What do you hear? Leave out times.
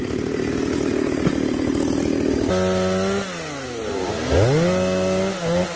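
Two-stroke chainsaws running.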